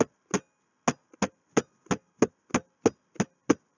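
A steady train of short, sharp knocks, evenly spaced at about three a second, a dozen in all, with near silence between them.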